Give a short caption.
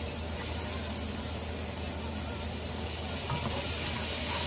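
Pork rinds, onion and tomato sizzling in a nonstick frying pan while a wooden spoon stirs and scrapes through them, with frequent short knocks of the spoon.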